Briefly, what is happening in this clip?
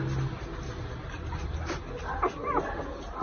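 Newborn puppies whimpering.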